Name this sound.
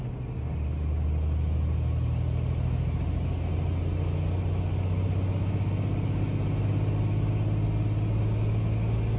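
truck engine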